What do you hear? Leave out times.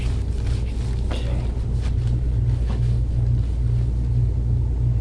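A steady low hum, with faint scattered rustles and soft rubbing sounds of hands pressing and working on the back during deep-tissue massage.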